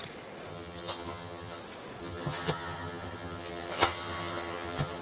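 Badminton rally: a string of sharp racket strikes on the shuttlecock, the loudest about three and a half seconds in, with dull thuds of players' footwork over a low, steady arena hum.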